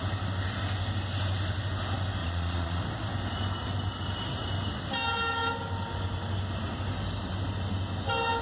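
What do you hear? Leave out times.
Indian Railways EMD WDG4 diesel-electric freight locomotive, its two-stroke V16 engine throbbing low, sounds its horn.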